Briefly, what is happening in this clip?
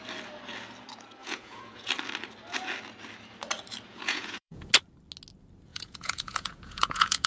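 Close-miked eating sounds: bites, crunches and chewing of gummy candy and crunchy snacks, many sharp crunches in quick succession.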